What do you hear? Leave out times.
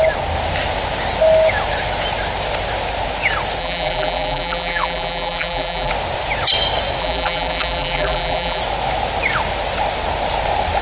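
Wild birds calling over a steady background hiss.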